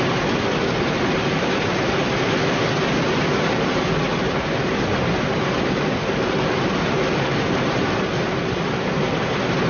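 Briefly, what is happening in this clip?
Steady rain falling, an even hiss with no distinct drops or rumbles standing out.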